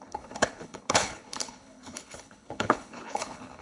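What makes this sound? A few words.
plastic packaging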